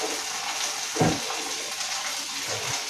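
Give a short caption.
Torrijas frying in melted butter in a pan: a steady sizzle, with a few brief thumps of a utensil handling them in the pan.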